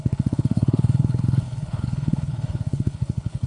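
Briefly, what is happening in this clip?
Suzuki Gixxer 150's single-cylinder four-stroke engine running with an even, quick pulse.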